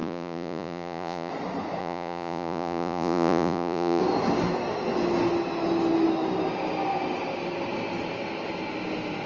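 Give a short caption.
Toei Asakusa Line subway train braking into a station. Its motor whine falls steadily in pitch as it slows, over wheel and rail noise.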